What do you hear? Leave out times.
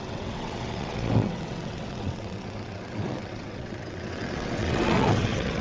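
Mercedes-Benz GLB 200 d's four-cylinder diesel engine running at low revs as the SUV crawls over loose gravel mounds.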